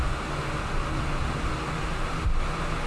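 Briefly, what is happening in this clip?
Steady background hiss and low hum of a room picked up by an open microphone.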